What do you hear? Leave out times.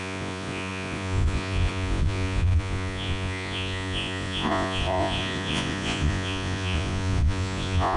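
Birds calling: two runs of short, quickly repeated high notes, and a few brief falling calls in between, over an uneven low rumble on the microphone.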